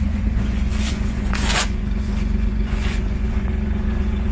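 A few footsteps crunching in fresh snow, the loudest about one and a half seconds in, over a steady low hum.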